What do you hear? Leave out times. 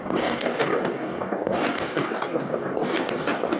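Many fireworks going off across a city at once: an unbroken run of distant overlapping bangs and pops.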